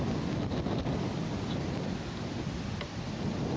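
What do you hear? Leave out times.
Wind buffeting an outdoor nest camera's microphone, a steady low rumble that surges and eases.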